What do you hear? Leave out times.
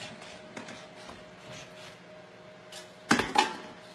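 A Boston Dynamics SpotMini robot's electric motors whining steadily as it works its arm over the sink and dishwasher, with small clicks of its joints and dishes throughout.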